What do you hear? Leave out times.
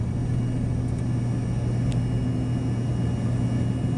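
Cabin noise of an Embraer regional jet climbing out after take-off: the engines at climb power give a steady, loud drone with a low hum that throbs slowly and faint steady whines above it.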